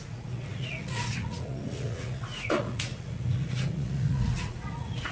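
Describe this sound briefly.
Several short, high chirping animal calls, each falling in pitch, with a few sharp clicks over a steady low hum.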